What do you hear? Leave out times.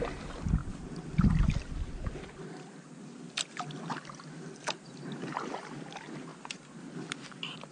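Kayak paddle strokes through calm water: a double-bladed paddle dipping and pulling in a steady rhythm, with splashes and drips off the blades.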